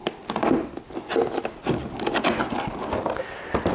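Cardboard box being handled and opened, the lid flap lifted out. There are several sharp taps and clicks with rustling and crinkling of cardboard and packaging in between.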